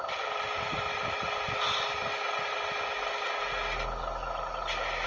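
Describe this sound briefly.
Radio-controlled scale model construction machines (a wheel loader and an excavator) running, with a steady mechanical whine of their small motors and gears and an occasional click.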